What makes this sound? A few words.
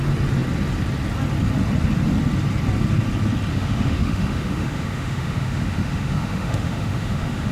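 wind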